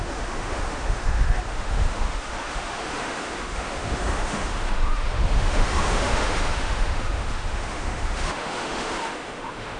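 Small waves washing onto a sandy beach, with wind rumbling on the microphone until about two-thirds of the way through.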